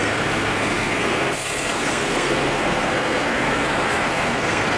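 Heavy diesel tractor-trailer engine running steadily as the truck crawls along, heard loud from outside the cab beside its chrome air cleaner. There is a brief hiss about one and a half seconds in.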